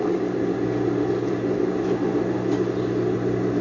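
Industrial sewing machine running with a steady low hum.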